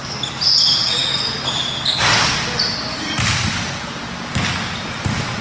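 A basketball bouncing a few times on a gym court, the bounces about a second apart. There are a couple of high squeaks in the first two seconds.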